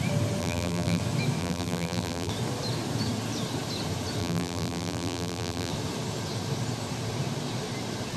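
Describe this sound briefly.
Steady rush of a waterfall, with small birds chirping now and then over it.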